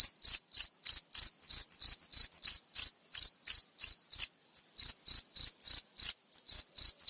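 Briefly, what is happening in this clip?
Insect chirping in a fast, even rhythm.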